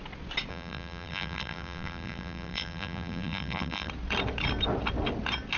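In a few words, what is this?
sprocket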